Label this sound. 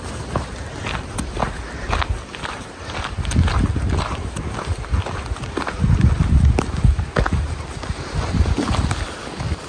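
footsteps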